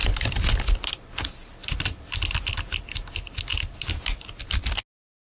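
Computer keyboard typing: a fast, irregular run of key clicks that cuts off abruptly about four and a half seconds in.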